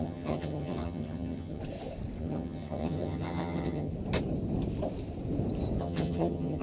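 Wind and boat noise on the microphone at sea: a low, uneven rumble, with a few sharp knocks in the second half.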